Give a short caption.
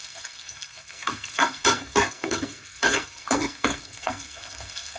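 Hot cooking oil sizzling in a pan while a cooking utensil knocks and scrapes against the pan in a quick run of sharp clicks.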